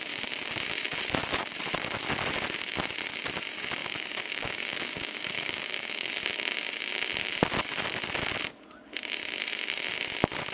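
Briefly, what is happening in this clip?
Gasless flux-cored MIG welding arc from a MAG-285GMA welder running stainless-steel flux-core wire, crackling and spitting steadily as the bead is laid.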